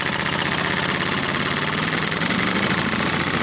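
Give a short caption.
1932 Evinrude Fisherman model 413 two-stroke outboard motor with battery ignition, running steadily on its first start-up after long storage.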